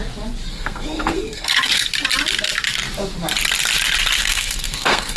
in de dumpstore
dumpstore of the shoppingcentre